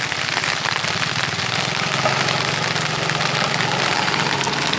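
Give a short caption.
Heavy rain pouring onto paving: a dense, steady hiss.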